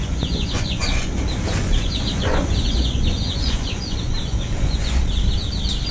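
Birds chirping: a rapid, continuous run of short, high, falling chirps in clusters, over a low steady background rumble.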